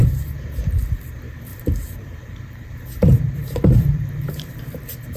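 Silicone spatula scraping and pushing stiff cookie dough around a stainless steel mixing bowl, with several dull knocks against the bowl, the loudest at the start and about three and four seconds in.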